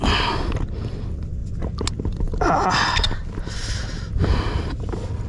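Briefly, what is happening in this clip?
A man breathing hard.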